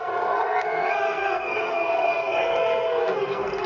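A crowd of many voices shouting together, with long drawn-out calls overlapping each other.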